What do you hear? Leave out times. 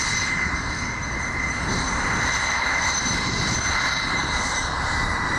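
Cessna Citation C525 business jet's twin Williams FJ44 turbofans whining at taxi power as it lines up on the runway.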